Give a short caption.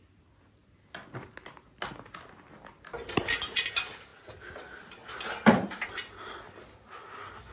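Footsteps and the knocks and rattles of a bucket of mortar being carried up steps and an aluminium ladder.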